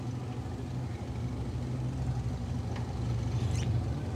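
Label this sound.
boat motor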